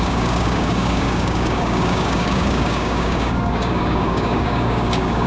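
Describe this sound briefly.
Mahindra 1626 compact tractor's three-cylinder diesel engine running steadily, with a few sharp cracks of breaking brush and wood.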